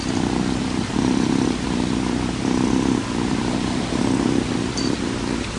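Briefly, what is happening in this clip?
A young dilute calico munchkin kitten purring steadily and continuously, close up, while being stroked.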